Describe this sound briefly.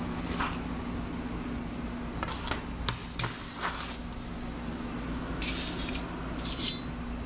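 Steady low hum of commercial pizza-kitchen machinery, the conveyor oven and ventilation fans.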